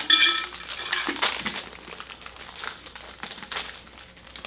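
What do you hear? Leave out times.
Plastic snack wrapper crinkling and crackling as it is handled and torn open, in quick irregular rustles.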